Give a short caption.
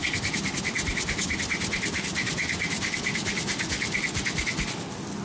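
Fingertips rubbing vigorously over short hair and scalp in a head massage.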